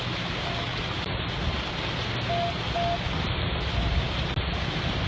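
A vehicle driving through a flooded road: a steady rush of floodwater and wind noise over a low engine and road rumble.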